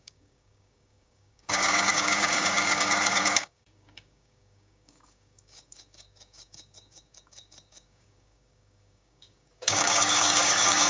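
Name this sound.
lathe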